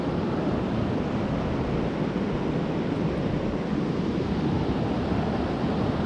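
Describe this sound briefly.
Mountain creek rushing over rocks and small cascades, a steady loud rush of water.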